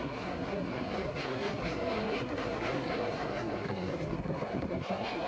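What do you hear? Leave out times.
Steam-hauled passenger train led by LNER A4 locomotive 60009 Union of South Africa rolling past: a steady rumble from the coaches, with irregular sharp clicks from the wheels.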